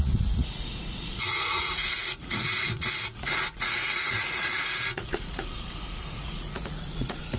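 Compressed-air blow gun blasting in about five short bursts over four seconds, the first and last the longest, blowing out the empty injector seat of a Ford 2.0 TDCi diesel head; a fainter hiss and a few light clicks follow.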